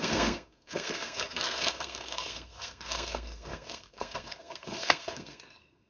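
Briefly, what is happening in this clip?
Packaging crinkling and rustling as a clothing item is handled and unwrapped. It comes in several stretches.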